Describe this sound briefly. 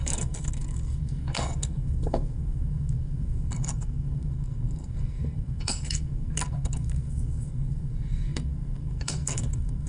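Wire cutters snipping the excess LED leads off a soldered circuit board: about seven sharp snips spread through, with small clinks and rattles of handling and cut wire ends between, over a steady low hum.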